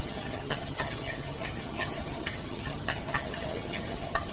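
Chopped onion, capsicum and green chilli sizzling in a wok over a high gas flame while a metal ladle stirs and scrapes, clinking sharply against the wok about eight times.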